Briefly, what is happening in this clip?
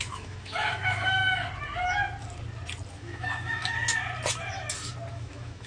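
Close-up chewing and mouth sounds of someone eating, with clicks from a plastic spoon and fork in a paperboard meal box, over a steady low hum.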